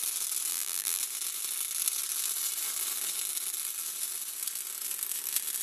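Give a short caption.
Semi-automatic CO2 MIG welder running 0.8 mm wire at about 140–150 A, laying a build-up weld onto a steel shaft to restore its worn bearing seats.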